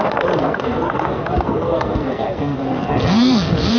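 Distant men's voices calling and shouting, none close, with a brief hiss near the end.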